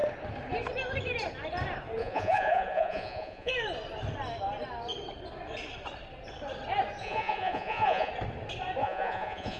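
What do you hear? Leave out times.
Basketball game in a gym: a ball bouncing on the hardwood court amid players' and spectators' voices calling out, echoing in the large hall.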